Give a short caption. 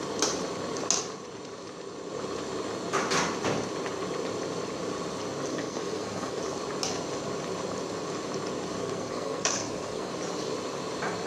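Metal ladle stirring a pot of boiling soup, clinking and scraping against the metal pot in scattered knocks, over the steady bubbling of the boil.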